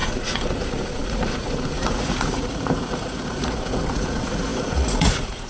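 Tomato sauce sizzling faintly in a stainless steel pan as boiled green beans are tipped in from a skimmer, with a few small clicks and a sharper knock about four and a half seconds in.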